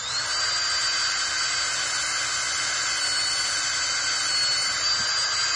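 Electric drill boring a pilot hole into a timber: the motor spins up with a rising whine at the start, then runs steadily under load.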